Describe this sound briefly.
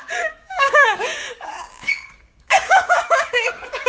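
People laughing hard in high-pitched, rapid bursts.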